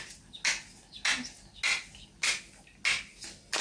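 Sharp snap-like clicks repeating evenly, about one every 0.6 seconds, seven in all.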